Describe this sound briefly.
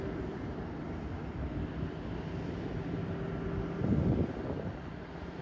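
Loaded heavy truck's diesel engine running steadily on a downhill grade, with a continuous high whine over the engine note.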